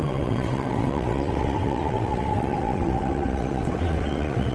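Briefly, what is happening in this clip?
JR East E231-series electric commuter train pulling in along the platform.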